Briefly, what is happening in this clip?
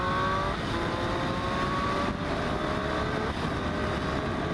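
Sport motorcycle engine accelerating hard at full throttle.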